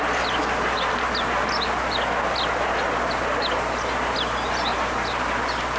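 A small songbird repeating short high chirps, two or three a second, over a steady rushing background noise that slowly fades.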